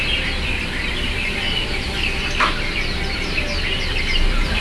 後壁湖門市, Hengchun Township - Morning at the convenience store
Morning at the convenience store, traffic sound, Bird cry, Dog barking